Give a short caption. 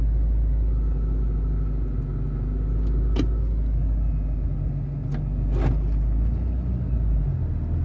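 Suzuki Vitara (Sidekick) 1.6-litre 8-valve four-cylinder engine running at low revs in low-range four-wheel drive, heard from inside the cabin, with the engine note rising and falling as it crawls over rough ground.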